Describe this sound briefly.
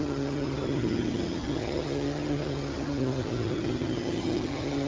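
Cirrus canister vacuum cleaner running, its powered floor nozzle pushed back and forth over carpet.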